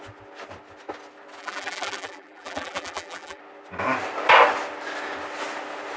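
Slabs of upholstery foam being handled and pushed into place on a settee base: small taps and rubbing, then a loud rustle and knock about two-thirds of the way through, followed by steady scuffing.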